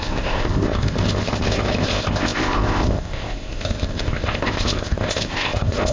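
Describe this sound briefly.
Mountain bike descending a dirt singletrack: a steady rush of tyre and wind noise, with frequent knocks and rattles from the bike as it goes over bumps.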